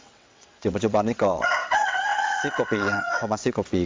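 A rooster crowing once, a single long call of nearly two seconds that starts about one and a half seconds in, with a man talking over it.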